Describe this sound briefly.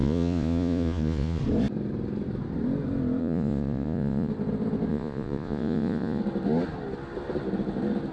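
Dirt bike engine on a trail ride, revving up and down over and over as the throttle opens and closes.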